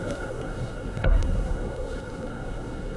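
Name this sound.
dartboard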